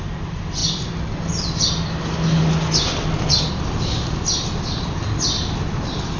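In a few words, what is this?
bird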